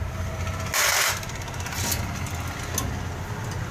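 Galvanized steel electrical switch boxes being handled: a short metallic clatter about a second in, then a couple of faint clicks.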